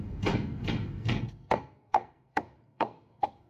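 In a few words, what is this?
mortar and pestle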